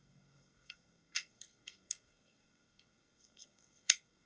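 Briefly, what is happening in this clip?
Plastic parts and joints of a Transformers Voyager Class Motormaster action figure clicking and snapping as they are moved into place by hand. The clicks are short, sharp and scattered at irregular intervals, with near silence between them.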